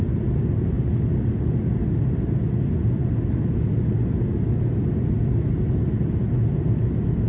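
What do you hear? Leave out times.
Steady cabin noise of a Boeing 787-8 in flight, heard from a window seat: a loud, even rumble of engines and airflow.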